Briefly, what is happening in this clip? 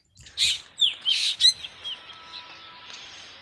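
Wild birds calling.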